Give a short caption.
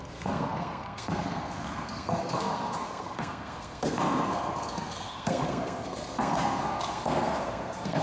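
Tennis rally in an indoor tennis hall: ball struck by rackets and bouncing on the court.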